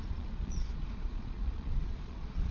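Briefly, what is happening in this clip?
Optare Solo bus heard from inside the rear saloon.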